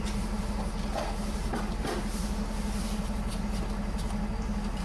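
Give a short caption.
Plastic rear light cluster knocking and clicking in a scatter of sharp taps as it is pushed and slid onto its mounting pins on the car body.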